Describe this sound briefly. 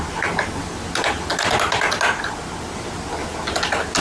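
Typing on a computer keyboard: quick clicking keystrokes in short irregular bursts with brief pauses between them.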